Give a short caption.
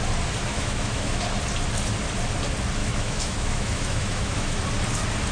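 Steady rain falling on wet pavement, with scattered drops ticking close by over a constant low city rumble.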